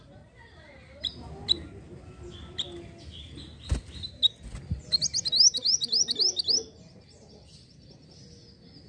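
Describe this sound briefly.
Minivet (mantenan) singing.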